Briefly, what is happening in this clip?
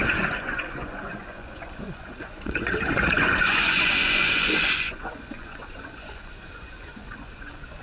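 Scuba diver breathing through a regulator.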